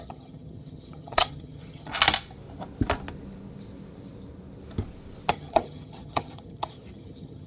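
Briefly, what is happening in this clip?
Irregular clicks, taps and knocks of hands handling a 1960s battery-operated toy coin bank, opening the battery compartment cover on its underside and turning the toy over.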